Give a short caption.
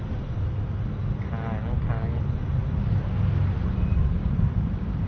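Steady low rumble of background noise, with a few faint brief higher tones.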